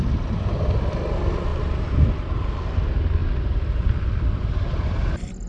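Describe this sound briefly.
Wind rushing over the microphone, with a motorcycle engine and road noise underneath while riding.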